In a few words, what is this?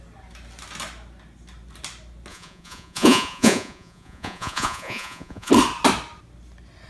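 toy bow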